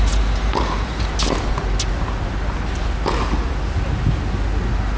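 A few scattered, sharp knocks of tennis balls, the loudest about a second and a half and three seconds in, over a low steady hum.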